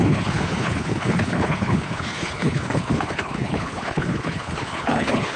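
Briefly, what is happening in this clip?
Wind buffeting the microphone over water sloshing and paddle splashes from a sit-on-top kayak being paddled close to a rock face, with small waves washing against the rock. The noise comes and goes irregularly, with no steady tone.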